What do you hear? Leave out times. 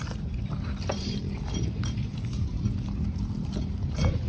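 Cooked crab shells being cracked and picked apart by hand, a few sharp clicks and cracks with small clinks against a ceramic plate, over a steady low rumble.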